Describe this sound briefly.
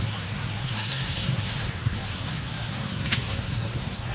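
A steady low rumble.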